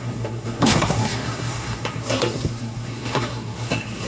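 Light clicks, knocks and rubbing of hands unplugging the electrical connector from a walk-in cooler evaporator's PSC fan motor assembly, the clearest click about a second in, over a faint steady hum.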